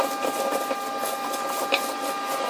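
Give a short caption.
Oiled potato wedges, tomatoes and onion being tossed by a gloved hand in a glass baking dish, with a few soft knocks of the pieces against the glass, over a steady electrical hum.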